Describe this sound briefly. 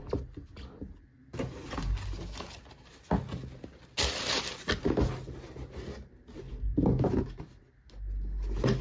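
White tissue paper crinkling and rustling as it is pulled back inside a cardboard shoebox.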